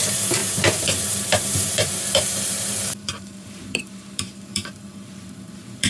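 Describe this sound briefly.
Halved Brussels sprouts sizzling in olive oil and butter in a frying pan, with a utensil clicking against the pan as they are stirred.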